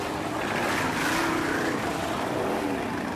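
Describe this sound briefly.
A procession of cruiser and touring motorcycles riding slowly past one after another, several engines running at once and revving up and down as each bike passes.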